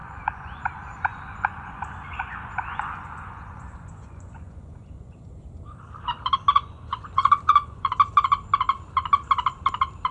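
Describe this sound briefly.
An animal calling in three bouts of rapid, evenly pulsed notes.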